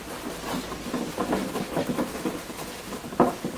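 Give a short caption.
Paintbrush dabbing and scrubbing oil paint onto canvas.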